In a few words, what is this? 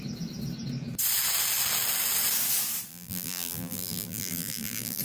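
metal pouring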